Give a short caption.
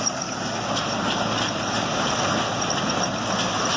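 A combine running steadily while cutting dry soybeans: its engine and header and threshing machinery give a constant hum under a rattling hiss of crop passing through.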